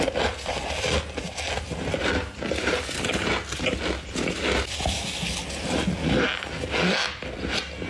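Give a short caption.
Close-up biting and chewing of humidifier frost: many crisp, irregular crunches following one another as mouthfuls of frost are bitten through.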